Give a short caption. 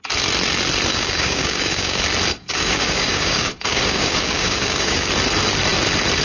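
Electric impact wrench hammering on a rusted wheel-hub axle nut through a socket, trying to break it loose.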